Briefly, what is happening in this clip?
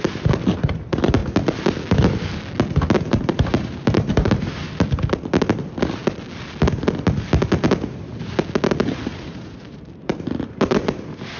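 Aerial fireworks display: a rapid stream of bangs and cracks from bursting shells.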